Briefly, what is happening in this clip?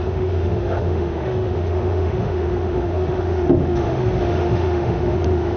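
A steady engine hum with a low rumble under it, with two sharp knocks.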